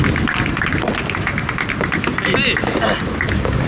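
People's voices calling out at the courts, in short rising-and-falling shouts, over many short sharp clicks that are densest in the first two seconds.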